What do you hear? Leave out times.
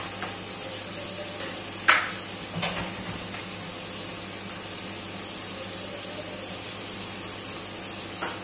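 Chopped garlic sizzling in sauce in a wok, with a wooden spatula stirring and scraping the pan.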